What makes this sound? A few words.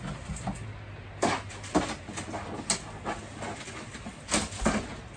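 handling items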